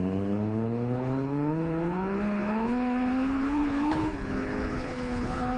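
Triumph Street Triple's inline three-cylinder engine accelerating hard, its revs climbing steadily for about four seconds. The pitch then drops in two steps, each with a brief click.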